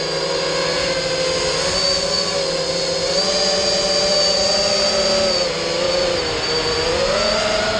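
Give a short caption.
FPV quadcopter's brushless motors and propellers whining in flight.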